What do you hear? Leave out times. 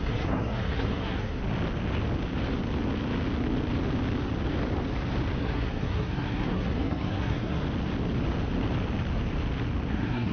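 Vehicle driving on a dirt road: a steady loud rumble with an engine drone under it, faint knocks and rattles from the rough track, and wind buffeting the microphone.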